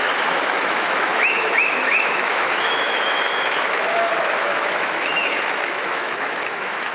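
Audience applauding, a steady clatter of many hands clapping that dies down near the end.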